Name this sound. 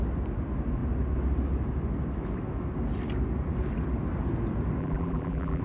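ambient noise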